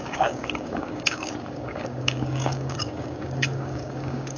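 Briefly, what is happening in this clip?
Close-up eating sounds: a man biting, chewing and crunching boiled frog.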